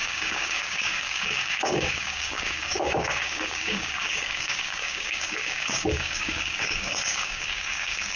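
Onions, garlic and bell peppers sizzling in oil in a non-stick frying pan while being stirred with a wooden spatula: a steady sizzle with scattered scrapes and knocks of the spatula against the pan.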